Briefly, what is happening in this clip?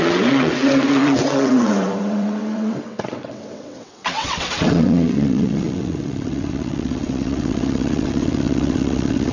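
Porsche 991 Turbo S twin-turbo flat-six through an Fi Exhaust valved catback. It first accelerates hard past on the road, its pitch rising and falling.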